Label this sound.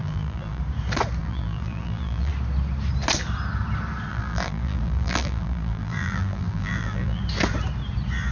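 slap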